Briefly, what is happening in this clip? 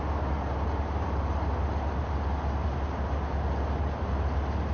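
Steady low rumble of a car driving slowly, its engine and tyre noise heard from inside.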